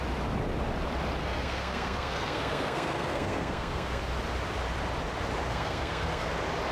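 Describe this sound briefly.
Small Black Sea waves breaking and washing up a sandy beach.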